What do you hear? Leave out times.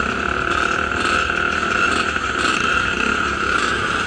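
Racing motorcycle engines running hard, several bikes at once, their pitch wavering up and down.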